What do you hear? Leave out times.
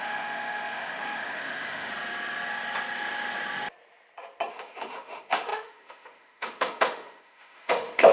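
A drill bit boring into a steel ring clamp.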